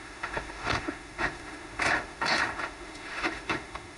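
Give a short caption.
Small plastic cable ties being cut with snips inside a PC case: a few short, sharp snaps and clicks.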